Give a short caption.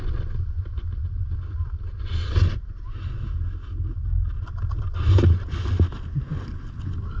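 Steady low rumble of wind and chairlift motion on a head-mounted action camera, with several sharp clunks from the chair's metal safety bar and ski poles knocking.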